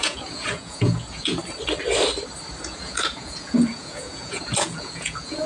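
Hand-eating rice from a stainless steel plate: fingers scraping and pressing the rice against the steel, and wet mouth clicks and smacks of chewing, heard as a string of sharp clicks.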